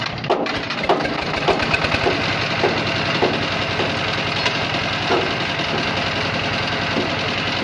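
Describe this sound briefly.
Small concrete mixer's single-cylinder diesel engine running steadily, with scattered clanks and knocks over the drone.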